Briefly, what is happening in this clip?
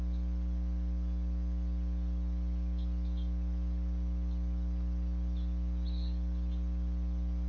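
Steady electrical mains hum: a constant low buzz with a stack of even overtones, with a few faint clicks.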